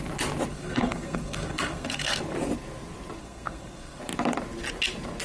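African grey parrot's beak making scattered sharp clicks and taps, a few at a time with a pause near the middle, as it pecks and works at a wooden table top.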